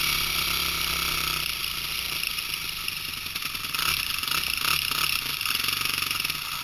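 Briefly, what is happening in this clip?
Dirt bike engine running, its pitch rising and falling with the throttle.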